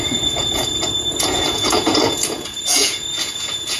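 Handling noise: light, irregular clicks and crinkles as a plastic-packaged toy and a cellophane-wrapped Easter basket are handled, over a faint steady high-pitched whine.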